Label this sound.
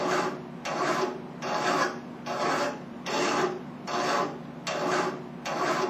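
file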